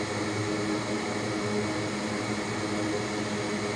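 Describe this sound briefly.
Steady whirring hum of bench equipment running, fan-like.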